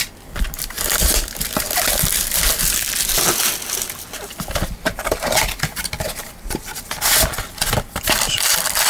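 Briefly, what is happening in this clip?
Cardboard retail box of Bowman baseball cards being handled and torn open by gloved hands: irregular crinkling, scraping and tearing rustles, with short clicks of cardboard flaps.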